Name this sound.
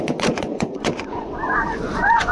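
shotgun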